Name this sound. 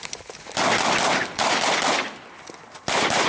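rifle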